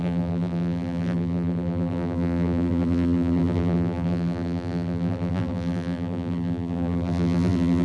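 Mercedes-Benz Citaro facelift city bus's rear-mounted engine idling steadily while the bus stands at the stop. The engine gets a little louder and deeper near the end.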